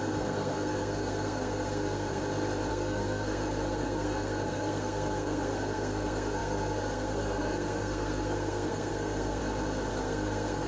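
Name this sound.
furnace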